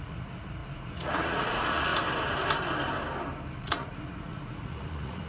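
Ford 6.0 Power Stroke V8 turbo-diesel idling with a steady low hum. From about one to three seconds in, a louder rushing noise with a few sharp clicks rises over it.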